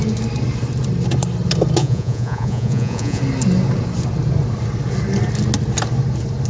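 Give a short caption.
A steady low engine rumble, with scattered light clicks of a wooden chopstick scraping and tapping meat out of a boiled crab's shell.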